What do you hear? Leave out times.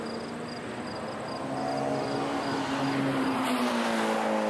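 Track-day cars lapping a road circuit, their engines revving and easing through the gears.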